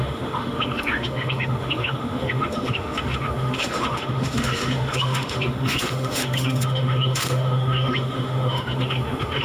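Stripe-throated bulbuls giving rapid, short chirping calls over a steady low hum, with two sharp clicks about five and a half and seven seconds in, the second the loudest.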